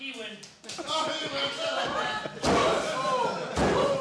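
Two loud sharp impacts, about a second apart in the second half, from wrestlers striking each other or hitting the ring, over shouting voices.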